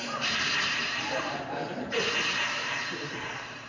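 A man blowing a long, breathy roar into a close-held microphone, imitating a cheering crowd, in three long breaths with short breaks about a third of a second and two seconds in, fading near the end.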